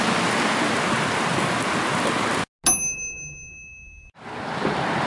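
Heavy downpour hissing steadily, cut off abruptly about two and a half seconds in. In the silence a single bell-like ding rings for about a second and a half, then the rain fades back in.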